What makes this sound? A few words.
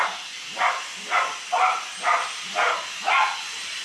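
dog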